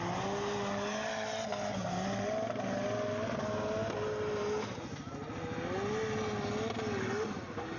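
Formula Offroad hillclimb buggy's engine running hard at high revs, its pitch wavering up and down as the throttle is worked while the wheels spin up a steep sand slope. The revs drop briefly about four and a half seconds in and again shortly before the end.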